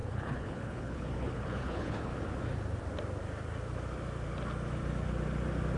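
Motorcycle engine running steadily at cruising speed, a low hum under a constant rush of wind and tyre noise, growing a little louder in the last second or so.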